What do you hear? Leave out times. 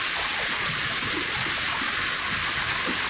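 Steady rushing hiss of wind and road noise on a moving motorcycle.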